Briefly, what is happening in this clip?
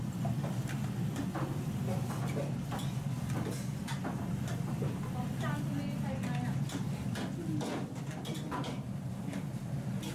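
Fried rice frying and sizzling in woks, with metal spatulas repeatedly scraping and clanking against the woks over a steady low hum.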